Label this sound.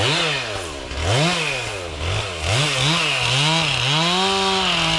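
chainsaw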